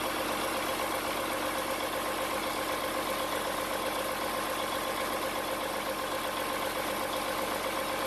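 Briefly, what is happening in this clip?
Freshly rebuilt Cummins 8.3 six-cylinder turbo diesel running steadily on a run-in stand during its break-in after the rebuild. It holds one even speed throughout, with no revving.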